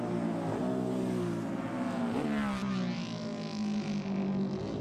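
Racing motorcycle at high revs passing at speed, its engine pitch dropping sharply as it goes by about halfway through.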